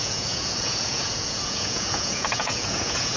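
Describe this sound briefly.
Steady high-pitched chorus of insects, an unbroken shrill drone.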